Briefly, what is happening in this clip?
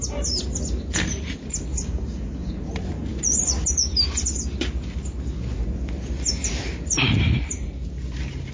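Baby otters chirping: short, very high-pitched wavering squeaks in quick clusters, several times over.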